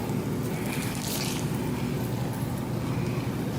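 A person chewing a bite of a tortilla wrap, soft and faint, over a low steady room hum.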